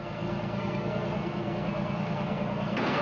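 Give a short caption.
Crawler bulldozer engine running steadily with a fast, even beat.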